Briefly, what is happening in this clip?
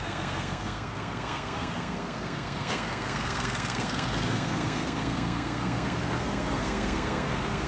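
Heavy diesel trucks passing close by on an asphalt road, with a deep engine rumble and tyre noise mixed with passing motorcycles.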